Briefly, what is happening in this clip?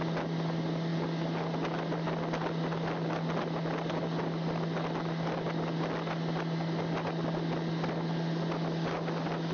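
Jet-drive outboard motor pushing a boat at steady high speed, an even drone that holds one pitch.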